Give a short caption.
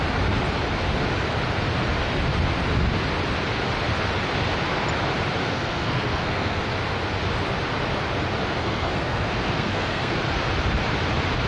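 The Pozo de los Humos waterfall in heavy flow: a loud, steady rush of falling water with a deep, uneven low rumble.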